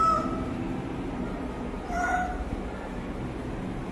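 Cat meowing twice: a short meow right at the start and another about two seconds in.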